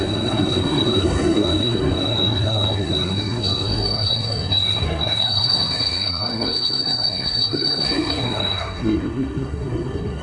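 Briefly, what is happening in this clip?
Electric commuter train pulling into a station platform: a steady rumble of wheels on the rails.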